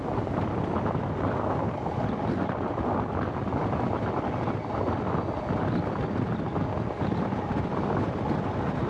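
Wind buffeting the microphone held out of the window of a High Speed Train running at speed, over the steady rushing running noise of the train. The level stays even throughout, with no single event standing out.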